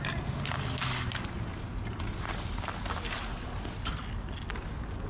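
Hockey play on an outdoor concrete rink: scattered sharp clacks of sticks and hits, the loudest about half a second in, over a steady low rumble of play on the surface.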